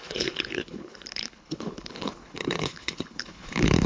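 A man drinking canned coffee: a string of soft, irregular gulps, swallows and mouth clicks.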